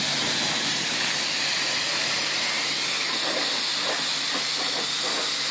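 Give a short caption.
High-pressure car-wash lance spraying hot water onto a car body: a steady loud hiss with a low hum running under it.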